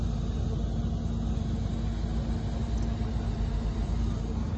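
Deep, loud, steady low rumble from a large sound system's speaker stack heard from behind the cabinets during a sound check, with a constant hum over it.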